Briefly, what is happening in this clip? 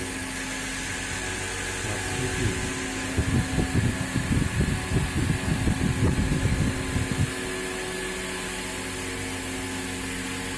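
Electric motor of a bench lens cutting and grinding machine running steadily, a hum made of many steady tones.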